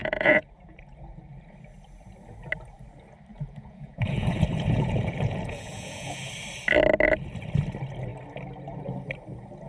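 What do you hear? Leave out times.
A scuba diver breathing through a regulator underwater.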